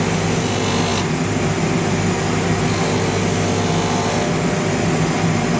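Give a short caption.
Rotary sanding disc on a shoe finishing machine running with a steady motor hum.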